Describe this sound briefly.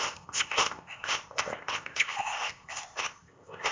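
Refrozen block ice thickly coated in matcha powder being bitten and chewed.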